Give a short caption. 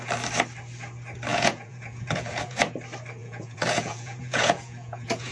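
Kitchen knife chopping an onion on a cutting board.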